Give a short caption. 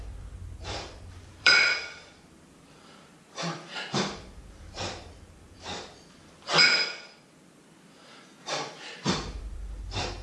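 Hard, rhythmic breathing of a man doing double-kettlebell jerks: a run of short, sharp breaths.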